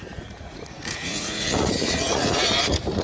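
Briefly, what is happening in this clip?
Small two-stroke youth motocross bike (KTM 65) riding around a wet track, its engine note rising and falling as it revs and changes gear, with a few louder swells as it comes near the camera. Another small motocross bike can be heard running further off.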